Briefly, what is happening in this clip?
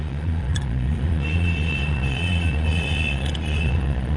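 A steady low motor hum.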